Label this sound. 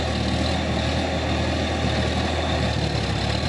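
tractor engine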